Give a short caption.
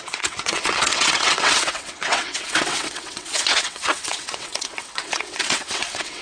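Clear plastic packaging crinkling as hands handle and unwrap it, in a run of irregular crackles.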